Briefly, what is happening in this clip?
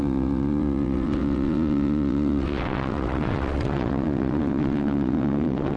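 Kuba Black Cat motorcycle engine running under way, heard from the rider's seat. Its note climbs slowly and drops back at each gear change.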